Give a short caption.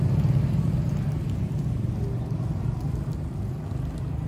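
Motorcycle engines running on a street.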